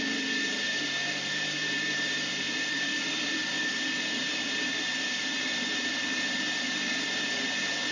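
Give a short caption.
Belt grinder running with a steady motor whine while a forged steel knife blade is held flat against the belt, adding a hiss of steel being ground.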